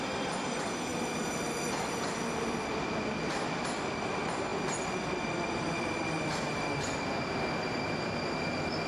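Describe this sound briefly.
Moscow metro train running into the station and slowing: a loud, even rumble of wheels on rail.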